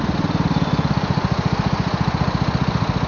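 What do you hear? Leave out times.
Vespa GTS 250 scooter's single-cylinder four-stroke engine running in city traffic, mixed with steady wind and road noise on the camera microphone and the sound of surrounding cars and a bus.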